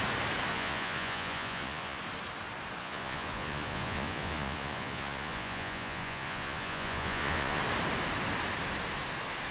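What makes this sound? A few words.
waves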